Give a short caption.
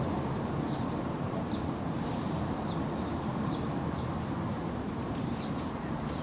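Steady rushing background noise, with faint, scattered high bird chirps over it.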